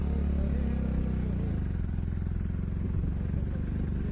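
Motorcycle engine running steadily while riding along the road, its note shifting a little under two seconds in.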